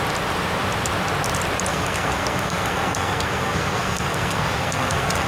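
Steady outdoor background hiss with scattered faint, sharp high ticks, several a second at irregular intervals.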